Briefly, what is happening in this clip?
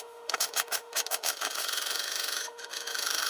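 Quick, short strokes of a small hand plane shaving a wooden hammer-handle blank clamped in a vise.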